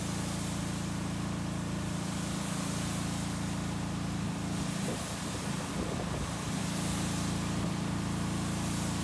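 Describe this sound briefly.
Shinsho SJE-1616SA soundproofed engine-driven pressure washer running steadily while its lance sprays a hissing high-pressure water jet onto pavement.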